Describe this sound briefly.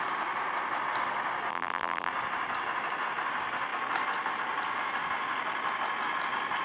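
Small toy motor driving a train of plastic gears, a steady whirr with a fast, dense clatter of plastic gear teeth meshing and a few louder clicks.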